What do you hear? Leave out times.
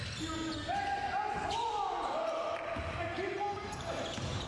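Basketball bouncing on a gym's wooden floor during play, with repeated low thuds. Over it a voice holds and steps between pitched notes, like singing.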